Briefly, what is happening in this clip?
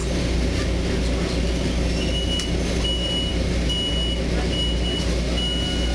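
Steady low hum of a stopped Metro-North electric commuter train, heard from inside the passenger car.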